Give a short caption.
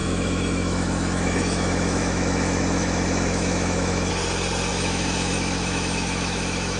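An engine idling steadily, with an even hiss over it.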